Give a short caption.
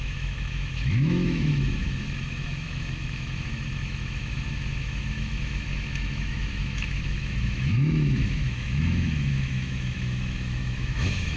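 Kawasaki ZX-6R's 600cc inline-four idling, with three quick throttle blips.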